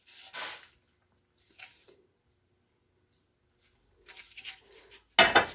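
A nonstick aluminium saucepan being lifted out of its cardboard packing and handled, with soft rustles and small clicks, a quiet stretch in the middle, and a cluster of louder knocks and rustles near the end.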